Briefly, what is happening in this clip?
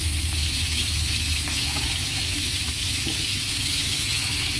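Salted fish frying in hot oil in a wok, a steady sizzle.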